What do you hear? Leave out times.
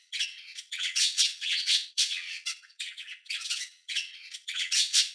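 Birdsong.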